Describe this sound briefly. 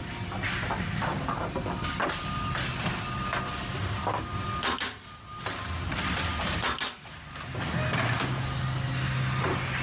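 Spida Extruder wood-framing machine running: a steady motor hum with frequent sharp knocks and clanks as lumber feeds through its clamps and rollers. The hum drops away briefly a few times.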